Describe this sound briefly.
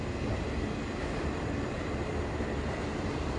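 Freight train of auto rack cars rolling past, with a steady rumble and rattle of wheels on rail.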